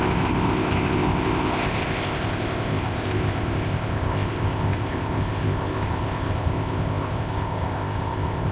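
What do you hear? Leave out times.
Outboard motor running steadily at speed on a small boat, its hum holding one even pitch, with the rush of water along the hull.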